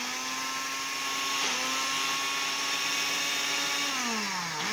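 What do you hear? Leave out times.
Ninja countertop blender motor running at full speed, blending a fruit and spinach smoothie.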